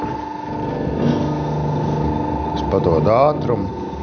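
A person's voice, briefly, about three seconds in, over a steady hum.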